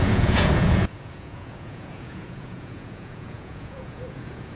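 A loud rushing noise of storm rain and wind cuts off abruptly about a second in. Crickets are then left chirping faintly in a regular high pulse, about three chirps a second, over a quiet background hiss.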